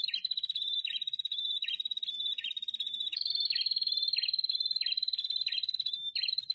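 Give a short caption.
Prinias (prenjak), male and female, calling in a long high trill.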